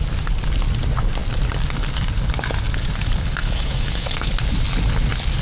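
Firewood burning in a folding fire pit, crackling with scattered, irregular sharp pops.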